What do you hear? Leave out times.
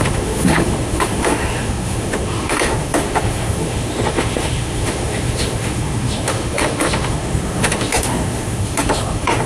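Hand tools clicking and tapping on screws and bolts during a regulator rectifier swap on a motorcycle: a string of irregular light clicks.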